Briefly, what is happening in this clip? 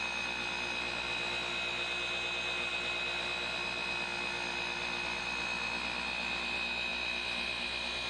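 Flex XFE 7-15 150 orbital polisher running steadily with its foam pad pressed onto a car's painted panel, a constant motor drone with a high whine on top.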